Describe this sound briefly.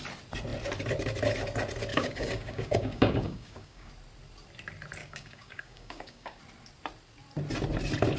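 Paint being mixed with liquid in a plastic cup: liquid is poured in.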